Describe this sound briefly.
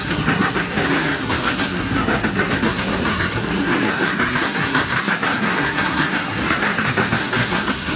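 Freight cars of a manifest train rolling past, their steel wheels clattering steadily over the rail joints and diamond crossing.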